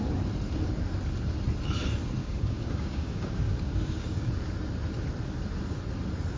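Steady low rumble of a car driving slowly, its engine and tyre noise heard from inside the cabin.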